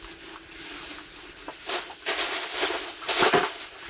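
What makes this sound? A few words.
plastic bag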